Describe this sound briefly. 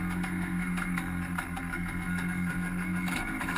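Honda FL400R Pilot buggy's single-cylinder four-stroke engine idling steadily, heard from the driver's seat.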